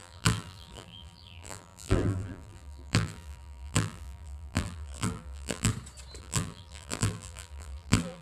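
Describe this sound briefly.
Basketball being dribbled on a wet concrete driveway.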